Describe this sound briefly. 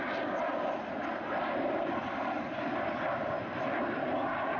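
Jet noise from an F-22 Raptor's twin Pratt & Whitney F119 turbofans during a display flight: a loud, continuous noise whose tones slowly drift in pitch as the jet manoeuvres.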